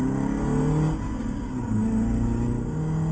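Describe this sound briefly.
Opel Speedster's naturally aspirated 2.2-litre four-cylinder engine driven hard on track, heard from inside the cabin: its pitch climbs repeatedly under acceleration and drops back at gear changes and for corners, over a heavy low rumble.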